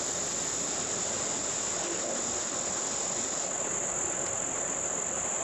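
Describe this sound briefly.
Insects chorusing in one steady high-pitched drone, with a few faint knocks and one sharp click.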